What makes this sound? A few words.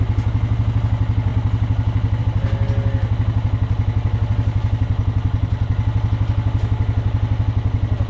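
ATV engine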